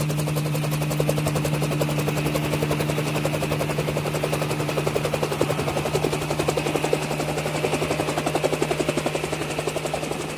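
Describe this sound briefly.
Helicopter hovering.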